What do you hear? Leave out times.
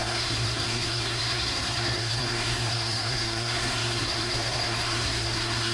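Multirotor camera drone's electric motors and propellers whining steadily, heard up close from the camera it carries.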